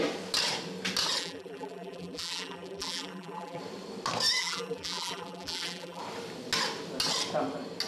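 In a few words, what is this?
stir-frying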